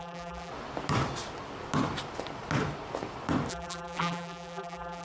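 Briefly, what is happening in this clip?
Basketball dribbled on a concrete court.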